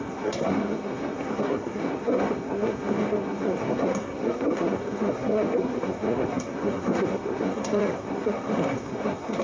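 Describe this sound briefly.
Bosch Logixx WAS32461 washing machine drum turning a mini load of shirts through the main wash, with the laundry churning and scattered light clicks.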